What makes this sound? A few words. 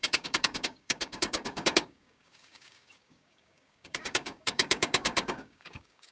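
knocking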